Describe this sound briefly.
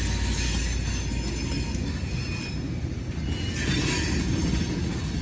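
Freight train passing close by.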